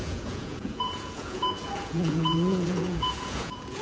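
Supermarket checkout barcode scanner beeping as items are scanned: four short, high beeps under a second apart, one for each item read.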